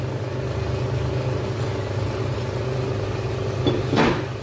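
Wooden spatula working in a non-stick frying pan of chicken and vegetables, with one sharp knock against the pan about four seconds in, over a steady low hum.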